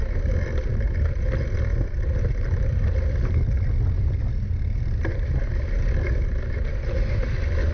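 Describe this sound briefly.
Mountain bike rolling over rough ground, its parts rattling and clicking irregularly, with steady low wind rumble on the microphone.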